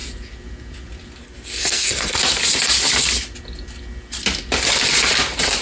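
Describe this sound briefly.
Brown kraft packing paper rustling and crinkling as it is handled, in three short bouts with brief pauses between them, with a few small handling clicks.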